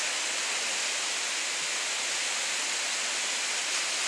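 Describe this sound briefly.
Whitewater river rapids rushing: a steady, even sound of fast water. A few short ticks sound over it.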